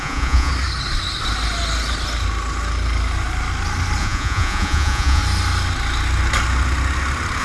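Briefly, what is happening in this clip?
Go-kart engine running on the move, its pitch rising and falling as the kart speeds up and slows through the corners, over a heavy low rumble.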